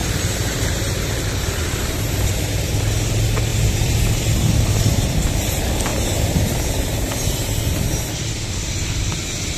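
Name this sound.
go-kart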